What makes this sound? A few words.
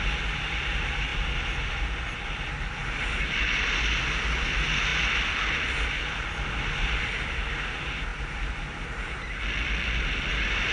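wind noise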